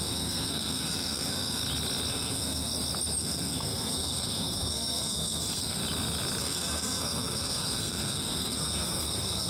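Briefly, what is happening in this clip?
Singing insects chirping steadily in the grass: several high, continuous trills layered together, over a low, steady background hum.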